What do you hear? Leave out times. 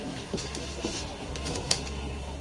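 Long-distance passenger train running at speed, heard from on board.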